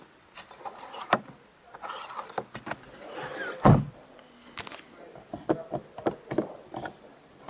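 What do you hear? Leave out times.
Scattered clicks, knocks and rustling from a hand handling the plastic interior trim and overhead console of a Volkswagen Scirocco's cabin, along with handling of the camera.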